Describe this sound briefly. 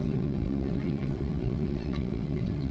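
Cabin noise inside a Boeing 737-300 airliner as it taxis slowly on the ground with its CFM56-3 turbofan engines at low power: a steady low rumble, with a few faint clicks and rattles.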